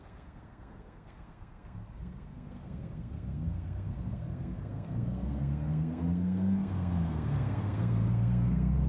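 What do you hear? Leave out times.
Steady road traffic.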